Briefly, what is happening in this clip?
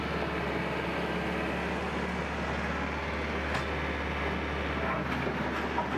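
RK 55 compact tractor's diesel engine running steadily as the tractor drives toward the listener, growing gradually louder as it nears.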